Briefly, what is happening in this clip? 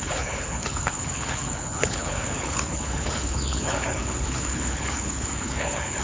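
Steady high-pitched drone of forest insects, with the light crunch of footsteps on a leaf-strewn dirt trail.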